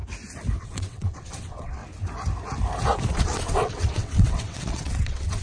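Central Asian Shepherd (Alabai) puppies panting as they wrestle and chase each other, with scuffling and irregular low thumps.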